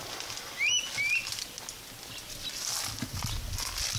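A wild bird calling a pair of short, high chirps, each with a quick upward flick, about a second in. Low rustling and a few soft knocks grow louder near the end.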